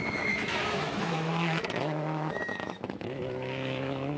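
Rally car at full throttle on a gravel stage, passing close by: the engine's pitch climbs and drops back several times as it shifts up through the gears, with a brief dip about three seconds in before it pulls hard again, and gravel noise from the tyres.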